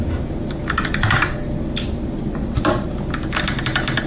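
Computer keyboard typing in short irregular bursts of key clicks, with a couple of single harder keystrokes in the middle and a quick run of keys near the end.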